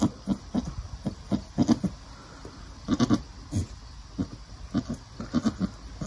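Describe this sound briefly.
Nigerian Dwarf doe making many short, low calls in quick runs to her newborn kid as she cleans and encourages it.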